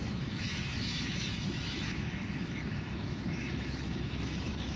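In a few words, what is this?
steam train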